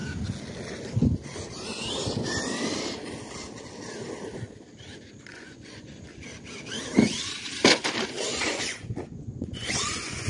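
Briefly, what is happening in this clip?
Electric RC monster truck's motor whining up and down in pitch as it accelerates and slows, over tyre noise on asphalt. Several sharp knocks come as the truck lands and tumbles.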